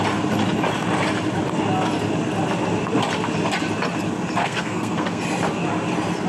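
Passenger train at a station platform: a steady low engine rumble with scattered short knocks and clanks, and people's voices around it.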